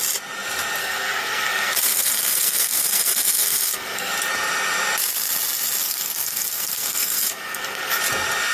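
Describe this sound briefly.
Stick (arc) welding on steel.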